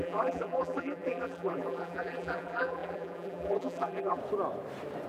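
Indistinct men's voices calling out in an arena, over a steady crowd hum.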